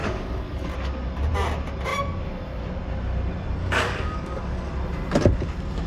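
Steady low rumble of an idling motor vehicle, with a few short clicks and a brief sharp sound about five seconds in.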